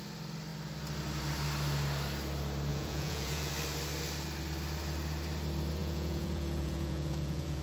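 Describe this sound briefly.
Vehicle engine and road noise heard from inside the cabin while driving at highway speed.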